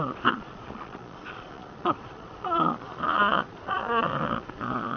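Dutch Shepherd puppy giving a string of short, high-pitched whines and yelps, some of them wavering, as it tugs with its teeth at a trouser leg in bite-work play.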